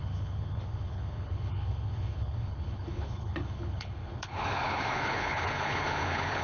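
Over a low steady hum, two sharp clicks, then a heat gun switches on about four and a half seconds in and blows with a steady rushing sound and a thin high whine, shrinking heat-shrink tubing over soldered wire splices.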